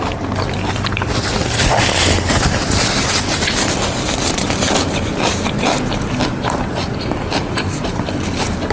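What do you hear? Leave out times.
Close-miked eating of a wrap.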